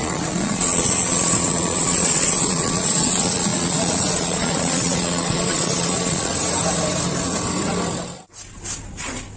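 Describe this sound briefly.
Compressed-air spray gun hissing as it sprays paint onto a wooden panel over a steady low hum.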